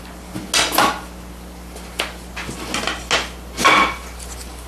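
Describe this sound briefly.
Wooden boards and thin wooden spacer strips knocking and clattering on a worktable as they are slid and set into place: about a dozen scattered knocks.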